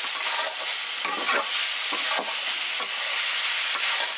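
Rooster meat frying and sizzling steadily in a black iron karahi over a wood fire, with a ladle stirring and scraping the meat against the pan now and then.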